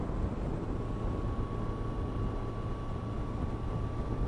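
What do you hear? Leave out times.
1999 Suzuki Hayabusa's inline-four engine running at a steady cruise under heavy wind rush on the bike-mounted microphone.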